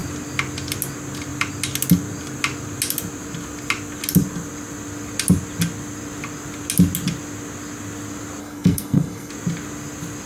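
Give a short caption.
Socket wrench ratcheting in irregular strokes, sharp metallic clicks with an occasional low knock, as the engine oil drain plug is screwed back in. A faint steady hum lies under it.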